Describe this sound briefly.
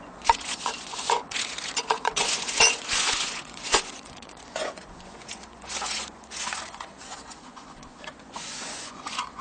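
Plastic bags and wrapping crinkling and rustling as they are handled, in an irregular run of sharp crackles.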